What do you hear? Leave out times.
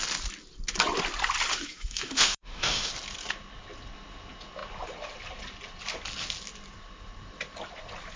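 Water sloshing, splashing and trickling in uneven bouts that swell and fade.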